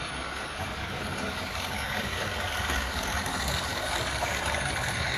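A 00 gauge model train with a diesel locomotive running around the layout's curved track: a steady, even running noise from its wheels on the rails and its motor.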